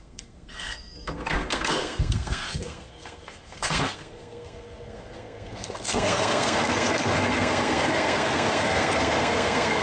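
Door handle and latch clicking, a door being handled with a sharp thump, then, about six seconds in, a steady rush of outdoor city noise as a balcony door is opened high above downtown streets.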